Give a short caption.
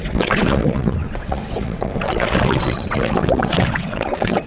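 Water splashing and sharp knocks against a fishing kayak as a hooked fish is brought alongside and netted.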